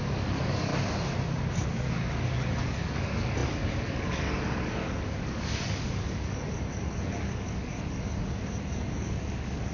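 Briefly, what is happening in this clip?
Steady engine and road noise of a moving vehicle.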